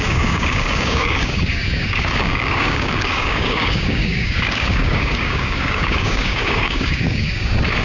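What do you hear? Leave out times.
Mountain bike riding fast down a gravel trail: tyres crunching and rumbling over loose stones, with wind buffeting the microphone. The noise is steady and rough, with no distinct single knocks.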